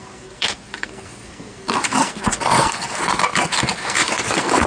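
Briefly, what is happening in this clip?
Cardboard box and plastic toy-train packaging being handled and unpacked.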